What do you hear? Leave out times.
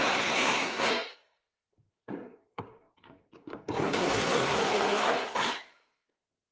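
Power drill running in six bursts.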